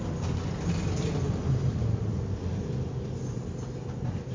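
Cabin of an old ZiU trolleybus on the move: a steady low rumble and hum from the running gear and electric drive, with light rattles from the body.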